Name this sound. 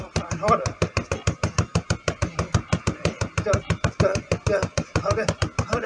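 punching pad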